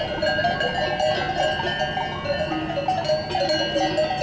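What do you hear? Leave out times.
Cowbells on a herd of grazing cattle, ringing irregularly: many overlapping clanking tones.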